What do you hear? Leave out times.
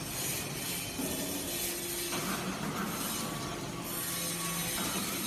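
Hydraulic briquetting press for metal chips and sawdust running: steady machine noise from its hydraulic power unit, with a hum that shifts pitch several times.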